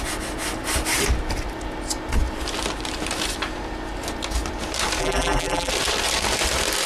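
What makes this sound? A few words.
packing paper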